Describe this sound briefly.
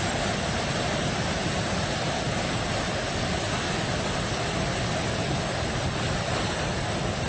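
Flash flood of muddy water surging over the rocks of a dry wadi bed.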